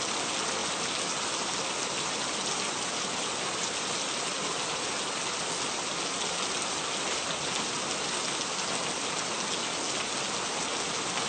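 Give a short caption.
Heavy rain falling steadily as a dense, even hiss.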